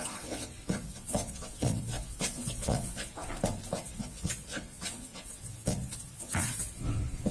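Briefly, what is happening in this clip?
Metal spoon stirring water and yeast into flour in a plastic mixing bowl: light, irregular scraping and clicking of the spoon against the bowl.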